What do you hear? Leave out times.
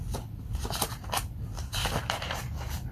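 Thin Bible pages rustling and crackling as they are leafed through, in a run of quick small crinkles.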